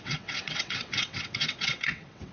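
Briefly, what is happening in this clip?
Threaded metal coupling nut of a Soviet coax cable connector being twisted onto a connector on the antenna housing by hand.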